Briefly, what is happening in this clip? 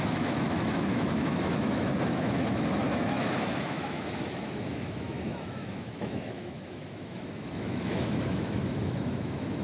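High-tide surf: waves breaking and washing up the beach in a steady rushing noise.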